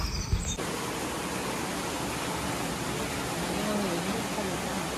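Steady, even rushing hiss, after a brief stretch of other sound in the first second.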